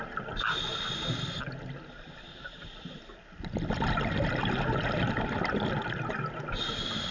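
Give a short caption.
Scuba diver breathing through a regulator underwater: a short hiss on each inhale.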